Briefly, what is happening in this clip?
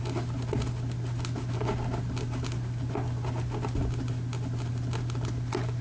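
Fingers pressing and smoothing a glued fabric edge into a book cover: faint scratching of cloth on board with a few soft taps, over a steady low hum.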